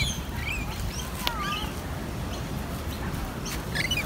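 Birds chirping in short calls that slide up and down in pitch, a cluster in the first second or two and another near the end, over a low steady rumble.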